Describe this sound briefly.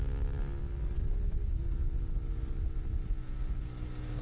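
Honda CBR150R's single-cylinder 150cc engine running through an NJT Racing tri-oval exhaust with the DB killer removed, on the move. The engine note rises and falls with throttle and gear changes.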